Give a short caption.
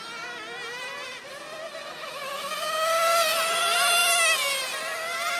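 1/10-scale RC touring cars running a lap, their motors giving a high buzzing whine whose pitch rises and falls as the cars accelerate and brake.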